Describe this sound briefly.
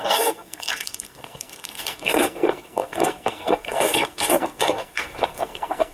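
Shell of a raw prawn cracking and crinkling as it is peeled by hand close to a clip-on microphone: a long, irregular run of sharp crackles and clicks.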